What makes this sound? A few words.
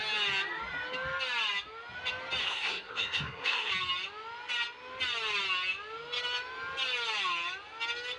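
power tool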